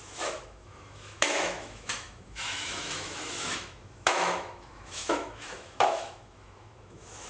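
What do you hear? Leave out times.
Drywall knife scraping joint compound on and off a mud pan and spreading it along the top of a wall, in irregular sharp scrapes and clacks with a few longer drawn-out strokes.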